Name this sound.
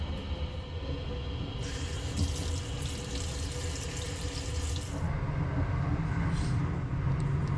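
water tap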